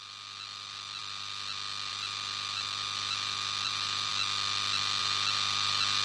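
Harsh static-like glitch noise over a steady electric hum with a few fixed tones, swelling steadily louder throughout.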